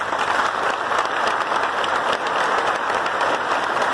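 A large audience applauding, steady massed clapping.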